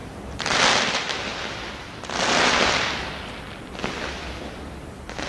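Fireworks going off: four bursts about every second and a half, each a sudden rush of noise that fades over a second or so. The loudest come about a second and two and a half seconds in.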